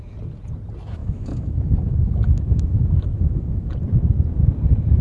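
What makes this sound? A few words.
boat wind noise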